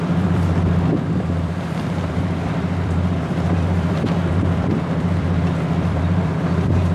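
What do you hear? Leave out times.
A ship's engine running close by.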